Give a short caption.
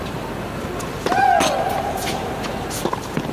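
Tennis rally.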